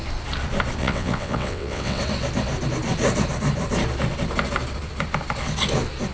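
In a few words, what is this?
crayon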